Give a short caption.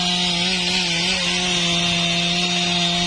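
Stihl MS 660 two-stroke chainsaw cutting through a trembesi log.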